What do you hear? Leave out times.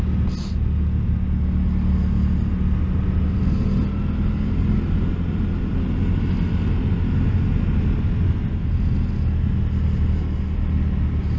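A Yamaha motorcycle's engine running while the bike is ridden at a steady pace, its pitch rising and falling gently as the throttle changes.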